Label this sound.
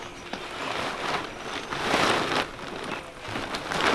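plastic sack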